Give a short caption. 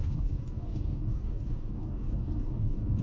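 Steady low road and engine rumble inside the cabin of a moving car, with a few faint ticks.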